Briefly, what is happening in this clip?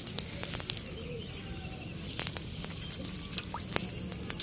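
Live fish flapping and splashing in shallow water in a metal basin, giving irregular small splashes, drips and taps.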